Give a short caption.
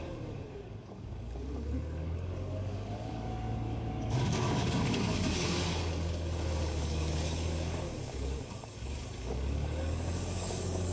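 Small wheel loader's engine revving up and down as it works a gravel pile.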